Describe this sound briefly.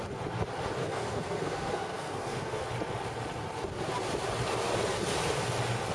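Wind buffeting the microphone over the wash of water alongside a tour boat, with the boat's low, steady engine rumble underneath.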